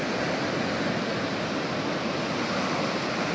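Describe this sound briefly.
Ocean surf washing steadily: a continuous rush of waves at an even level, with no single breaker standing out.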